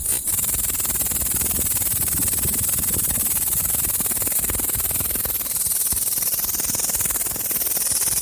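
Small three-piston radial engine running on compressed air. It starts with exhaust puffs at about five a second, then the puffs blend into a steady air hiss with a low rattle. The sound cuts off suddenly near the end.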